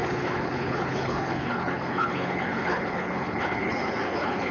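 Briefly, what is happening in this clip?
Tarumi Railway Hi-Mo 330 diesel railbus running along the line, heard from inside the car: a steady low engine hum under even wheel-and-rail noise.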